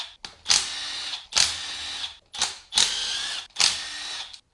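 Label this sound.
power tool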